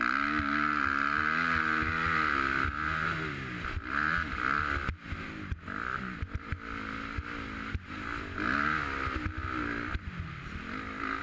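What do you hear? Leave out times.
2004 Honda CRF250R's four-stroke single-cylinder engine running hard around a dirt motocross track, its pitch rising and falling over and over as the throttle is opened and shut through the corners and gear changes.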